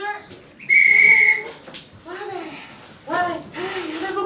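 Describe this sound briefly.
A single short whistle.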